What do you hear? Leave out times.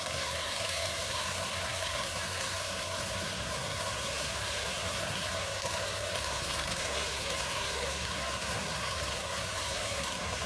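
Tracked marsh vehicle running steadily as it mows through marsh grass with its front-mounted cutter head.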